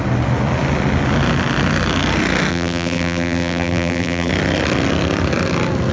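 A pack of Bandolero race cars with small single-cylinder engines running hard together as the field starts the race, a dense buzzing engine noise that swells and grows loudest in the middle as the cars pass.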